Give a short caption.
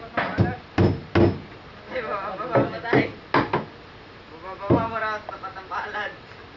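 Hammer striking wooden boards: a scattered series of sharp knocks.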